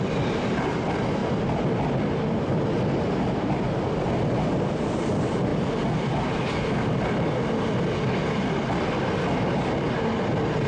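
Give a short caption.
Midosuji Line subway train running along the platform, its wheels clattering on the rails with a steady tone underneath.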